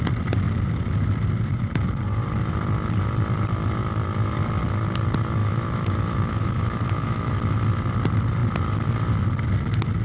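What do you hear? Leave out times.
Bajaj Dominar 400's single-cylinder engine running steadily under way, its note rising and falling slightly, over a heavy rush of wind and road noise.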